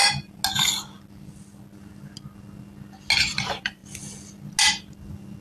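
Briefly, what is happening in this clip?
Metal spoon stirring in a glass bowl, clinking and scraping against the glass in short separate strokes with pauses between them, about a dozen times.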